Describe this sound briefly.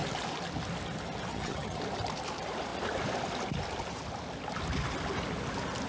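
Small lake waves washing and splashing against the rocks of a stony shoreline, swelling louder several times as bigger waves come in.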